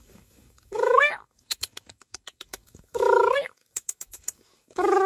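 A cat meowing three times, about two seconds apart; each call is short and rises in pitch. Faint clicks fall between the calls.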